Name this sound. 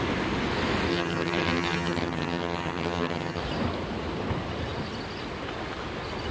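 surf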